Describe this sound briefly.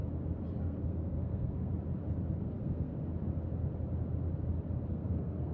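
Airliner cabin noise in flight: a deep, steady rushing of engine and airflow noise heard from inside the cabin.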